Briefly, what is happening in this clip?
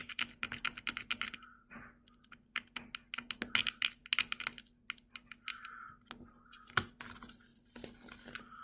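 A needle scraping and picking at a hard sugar honeycomb (dalgona) candy to free the cut-out shape.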